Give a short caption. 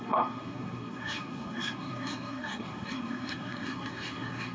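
Chef's knife chopping red pepper into a fine dice on a cutting board.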